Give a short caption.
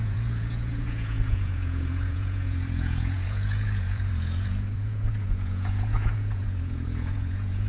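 A car's engine running and its drive noise heard from inside the cabin while driving slowly, a steady low drone that shifts pitch a little as it changes speed.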